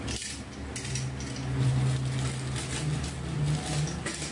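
Dish rack parts clattering and clear plastic wrapping rustling as the pieces are unpacked by hand, with a few sharp knocks.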